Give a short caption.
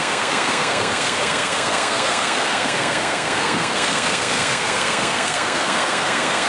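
Surf washing onto a sandy beach.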